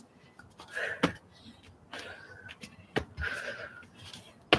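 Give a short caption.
A woman panting and blowing out hard breaths as she does burpees on an exercise mat.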